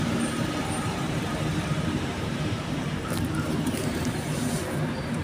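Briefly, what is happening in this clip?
Steady low rumble of road traffic.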